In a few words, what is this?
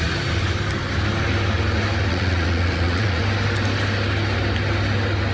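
rumble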